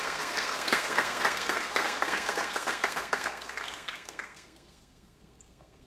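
Audience applauding, many hands clapping together, dying away about four and a half seconds in.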